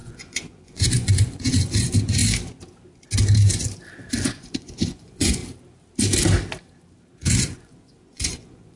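Large kitchen knife cutting through a northern pike's skin along its back, heard as a string of short scraping slices at irregular intervals, roughly one a second.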